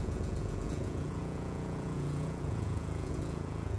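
Kawashima GE700B 7 hp, 208 cc single-cylinder four-stroke gasoline stationary engine running right after a cold start on the first pull with the choke closed. Its speed rises a little between about one and two and a half seconds in, then settles back.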